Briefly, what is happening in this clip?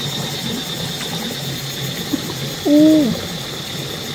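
Steady high-pitched insect chirring over the low, even rush of a shallow stream.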